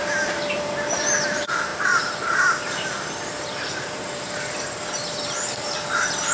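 Outdoor bird calls: several harsh, caw-like calls, loudest about two seconds in and again near the end, over the steady chirping of smaller birds, with a faint steady hum underneath.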